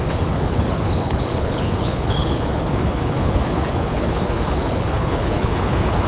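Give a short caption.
Outdoor woodland ambience: scattered short bird chirps and calls over a steady low rumble of background noise.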